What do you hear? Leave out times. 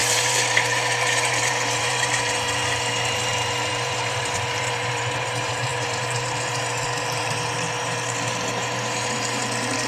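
Chugger magnetic-drive centrifugal brewing pump running with a steady whine.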